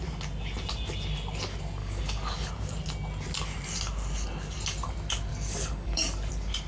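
Metal fork clinking and scraping against a ceramic plate of pasta, a scatter of sharp clinks, the loudest about five and a half seconds in.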